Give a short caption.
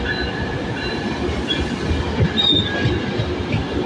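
COASTER bilevel commuter train pulling in alongside the platform.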